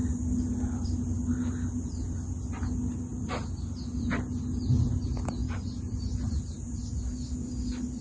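Steady high-pitched insect drone, with short bird chirps scattered through it, over a low steady hum.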